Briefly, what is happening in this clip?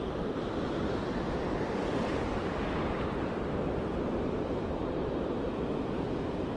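Ocean surf breaking and washing up the beach, a steady rushing that swells as each wave comes in, with wind buffeting the microphone.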